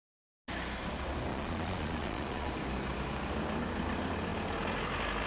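Silence, then about half a second in street sound cuts in: a car engine running at idle with a steady low hum, swelling near the end as the car moves off.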